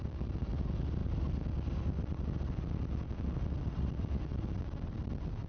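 Steady low rumble of a car's engine and tyres heard from inside the cabin while driving in slow city traffic.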